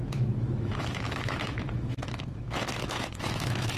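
Clear plastic parts bag crinkling in the hands in irregular bursts, busiest about three seconds in, over a low steady hum.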